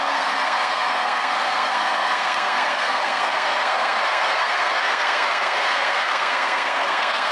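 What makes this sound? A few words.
gravel pouring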